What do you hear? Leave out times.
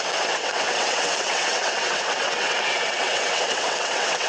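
DA-class diesel locomotive running along the line, a steady noise of engine, wheels and wind.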